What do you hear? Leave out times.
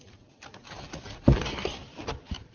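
Thin plastic carrier bag and a foil insulated bag being handled and opened, rustling and crinkling irregularly.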